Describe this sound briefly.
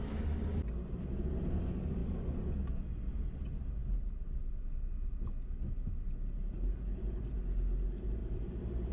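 Ford Ranger ute driving along a dirt bush track, heard from inside the cab. A steady low engine and road rumble runs throughout, with small knocks and rattles from the rough surface.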